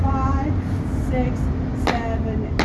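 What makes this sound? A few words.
smack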